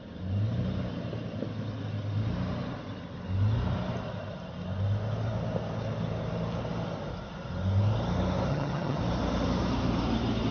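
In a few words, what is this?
SUV engine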